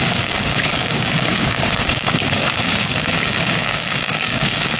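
Cut onions sizzling in hot mustard oil in an earthenware pot, a steady frying hiss dotted with sharp crackles and pops.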